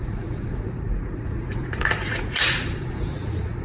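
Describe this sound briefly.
Metallic clicks from a Glock 43X MOS pistol's slide and action being worked by hand.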